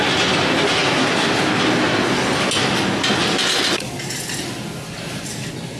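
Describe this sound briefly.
Metal wire shopping cart rolling and rattling on a hard store floor.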